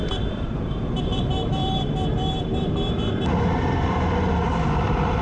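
Motorcycle engines running in a dense procession, with horns beeping over them in quick repeated bursts. About three and a half seconds in the horns stop and the sound switches abruptly to a fuller engine note that rises and falls.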